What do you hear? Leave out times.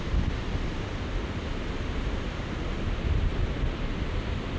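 Steady rush of whitewater from a mountain river's rapids and waterfall, an even noise with no pauses, with an uneven low rumble of wind on the phone's microphone.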